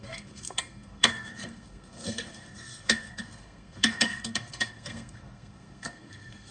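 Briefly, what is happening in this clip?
Metal kitchen tongs clicking and scraping against an air fryer's perforated nonstick basket as roasted food is lifted out, in scattered clatters.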